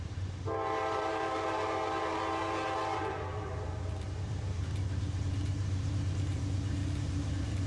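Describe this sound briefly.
Norfolk Southern diesel freight locomotives approaching, their engines rumbling louder as they near. The lead unit sounds its multi-chime air horn in a long, long, short pattern: the opening of the grade-crossing signal.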